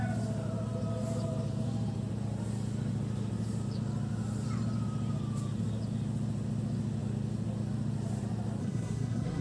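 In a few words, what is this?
rooster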